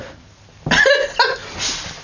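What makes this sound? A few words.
human voice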